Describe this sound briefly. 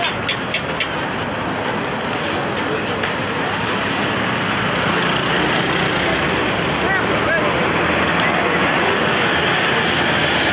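Outdoor roadway ambience.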